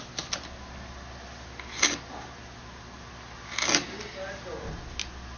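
Sharp clicks of a small blade nicking the edge of a thin sheet-wax feather to cut in imperfections: a few quick light ones at the start, then two louder ones about two seconds apart.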